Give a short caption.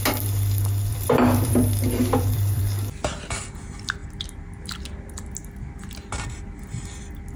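A spoon stirring and scooping a thick mutton stew in a pan: soft wet squelches and light clicks.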